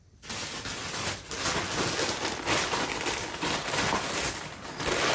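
Plastic packaging crinkling and rustling as it is handled and unwrapped, with a few small sharp crackles.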